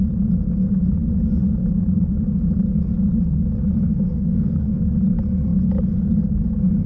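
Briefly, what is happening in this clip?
Steady low rumble of wind and road vibration on a bicycle-mounted camera's microphone while riding, with a faint steady hum above it.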